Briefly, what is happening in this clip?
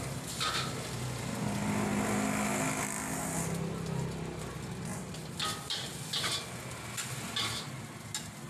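A metal spatula scrapes and clanks against a steel wok as fried rice is stir-fried, in a string of short knocks over a steady frying sizzle.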